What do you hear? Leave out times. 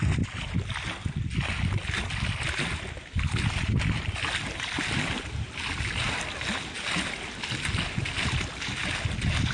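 Air-lift borewell discharge: water driven up by a 2 HP air compressor gushes out of two 1-inch outlet pipes and splashes onto the ground in a steady, hissing splash.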